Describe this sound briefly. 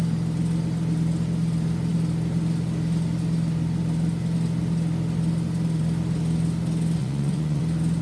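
A steady low electrical hum, with no other sound standing out above it.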